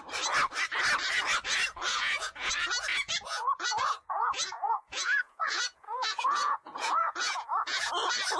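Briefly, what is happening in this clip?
Black-crowned night heron calls.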